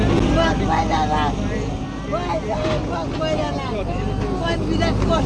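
Several people talking and calling out at once over the steady hum of a JCB backhoe loader's engine running.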